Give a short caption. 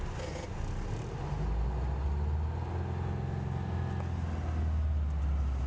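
Kenworth K100C cab-over truck's diesel engine heard from inside the cab, pulling away and driving on. Its pitch rises and drops in steps as it works up through the gears.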